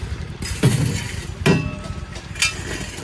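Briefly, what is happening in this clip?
Metal shovel blade scraping and scooping hot embers and ash away from the base of an upturned tin can.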